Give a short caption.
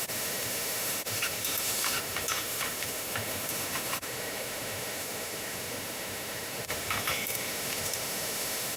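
Chicken, onion and garlic sizzling as they stir-fry in a pan, with clusters of clicks and scrapes from a wooden spatula and chopsticks working the food against the pan several times.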